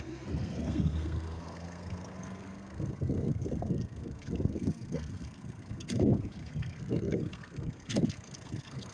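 A bicycle being ridden: uneven low bumping and knocking, with a few sharp clicks near the middle.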